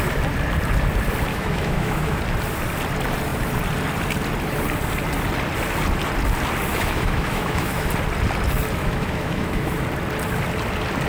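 Seaside ambience dominated by wind rumbling on the microphone, with a steady low rumble and several stronger gusts.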